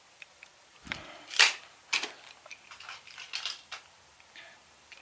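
Small toy cars and trucks being handled and set down, giving a string of sharp clicks and clatters. The loudest knock comes about one and a half seconds in.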